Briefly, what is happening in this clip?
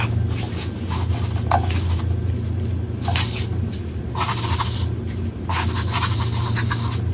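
A gloved hand rubbing and smearing paint across a textured canvas makes a series of faint, irregular scratchy strokes over a steady low hum.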